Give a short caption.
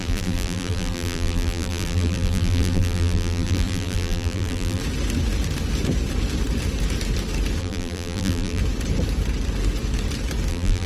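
Rain falling on a moving car, with many small drop ticks, over a steady low hum of engine and road noise.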